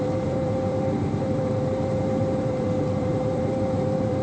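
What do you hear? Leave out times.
Ploeger self-propelled pea viner running while harvesting: a steady machine drone with a constant high whine.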